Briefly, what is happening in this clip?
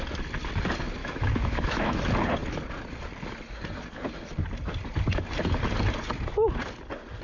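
Mountain bike ridden fast down a rooty dirt singletrack: tyres rolling over dirt and roots and the bike rattling over bumps, with wind rushing over the camera microphone. A steady rumble broken by frequent knocks.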